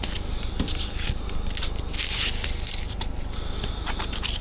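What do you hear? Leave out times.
A stack of glossy 2021 Panini Mosaic football cards being sorted by hand: faint, scattered swishes and small clicks as the cards slide and tap against one another.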